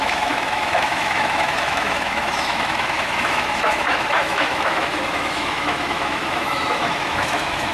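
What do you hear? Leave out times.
Diesel engine of a light cargo truck running as the truck moves slowly, a steady clattering.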